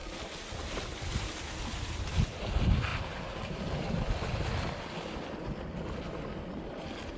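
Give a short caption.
Wind rushing over the microphone and tyres rolling and crackling over fallen leaves as an e-mountain bike rides a trail, with a few low thumps from bumps along the way.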